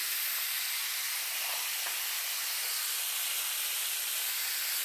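A steady stream of running water splashes onto a smartphone lying in a basin, giving an even hiss.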